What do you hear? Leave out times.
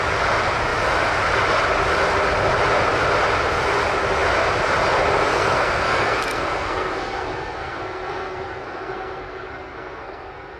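ICE high-speed electric train passing at speed.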